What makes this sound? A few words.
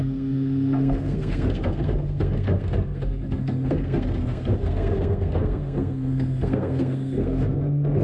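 garbage truck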